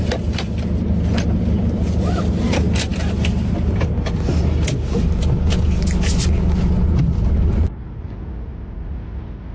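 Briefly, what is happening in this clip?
Low rumble of a moving vehicle heard inside its cabin, with scattered small clicks and rattles.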